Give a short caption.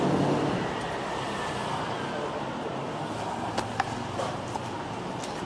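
Street-stall cooking: a banana roti frying on a flat steel griddle, with a wooden spatula scraping and occasional sharp knocks of utensils, over steady street traffic.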